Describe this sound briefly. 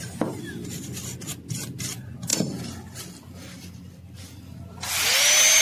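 High-speed air-turbine dental handpiece whining steadily as its bur cuts a cavity in a plastic model tooth.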